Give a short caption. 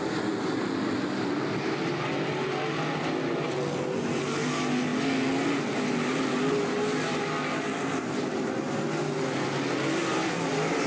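A pack of UMP dirt modified race cars' V8 engines racing around a dirt oval, loud and continuous. The engine notes rise and fall as cars pass and circle the track.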